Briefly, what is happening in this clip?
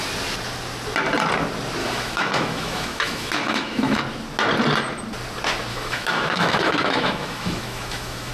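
Kitchen clatter of pots, bowls and utensils: many separate sharp clinks and knocks at an uneven pace over a steady low hum.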